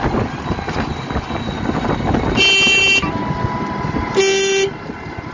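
A vehicle horn beeps twice, two short blasts a little under two seconds apart, over the steady rumble of a moving vehicle on a paved road.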